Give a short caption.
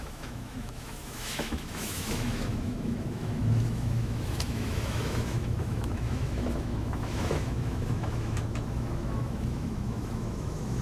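A 1950s Otis black-button elevator setting off.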